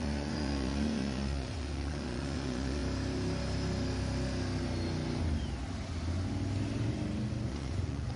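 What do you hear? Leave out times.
Off-road vehicle's engine heard close up from on board, running continuously and revving up and down with the throttle as it works along a rutted dirt trail.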